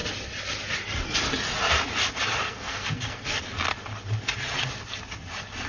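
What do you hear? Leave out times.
A gloved hand wiping a rag over the engine's oil filter mounting face, cleaning where the filter's O-ring seals: irregular soft rubbing and scraping, with a few sharp clicks and knocks along the way.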